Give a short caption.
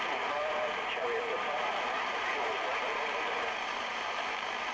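CB radio receiver hissing with steady band static, a faint, garbled distant voice wavering under the noise.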